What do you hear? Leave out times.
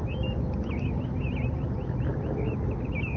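Small birds chirping again and again in short, high notes over a steady low rumble.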